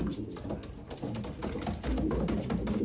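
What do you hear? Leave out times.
Racing homer pigeons cooing over and over in low throaty pulses, the courtship cooing of a cock newly paired with a hen, with scuffling clicks from the birds moving in the cage.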